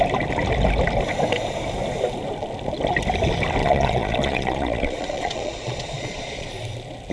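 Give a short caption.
Scuba diver breathing through a regulator underwater.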